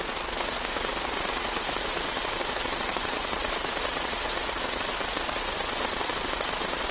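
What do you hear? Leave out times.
Steady hiss of static with a constant high-pitched whine, from the audio channel of a 1.2 GHz analog FPV video link.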